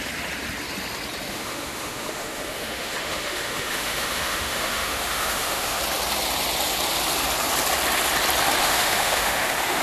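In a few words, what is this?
water cascade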